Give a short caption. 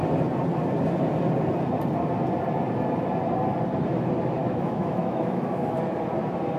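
Steady running noise of a bus heard from inside the passenger cabin: engine and tyre rumble, unchanging in level.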